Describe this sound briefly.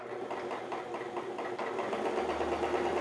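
Singer Tradition domestic electric sewing machine running steadily as it sews a zigzag stitch through fabric.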